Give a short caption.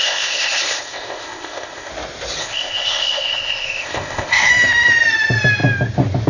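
Rhythmic clacking of a wooden Persian-wheel well turned by a pair of bulls running around it. Over it come several high, shrill, slightly falling calls.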